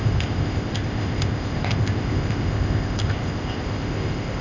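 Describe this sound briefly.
Metal spoon stirring fried rice in a nonstick frying pan, with irregular sharp clicks and scrapes of the spoon against the pan.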